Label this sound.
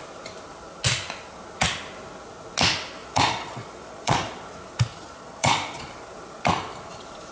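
wood chopping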